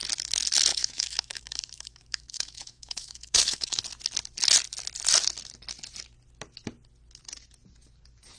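A silver foil wrapper being torn open and crumpled by hand, with irregular crinkling and tearing. The loudest crackles come between about three and five seconds in, then it tapers off to a few scattered small crackles.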